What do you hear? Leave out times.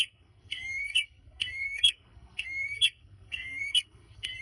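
White-rumped shama singing.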